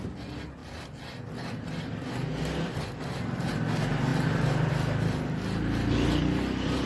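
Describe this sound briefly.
Sandpaper scrubbed rapidly back and forth over a microwave oven magnetron to take carbon deposits off it.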